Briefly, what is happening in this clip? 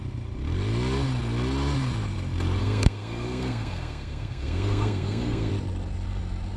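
2008 Suzuki LTZ 250 quad's single-cylinder four-stroke engine revving, its pitch rising and falling again and again as the throttle is opened and closed on a dirt track.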